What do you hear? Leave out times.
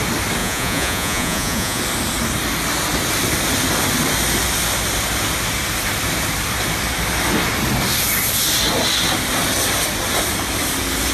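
Hand-held pressure spray wand hissing as it blasts water onto a car's body and windows.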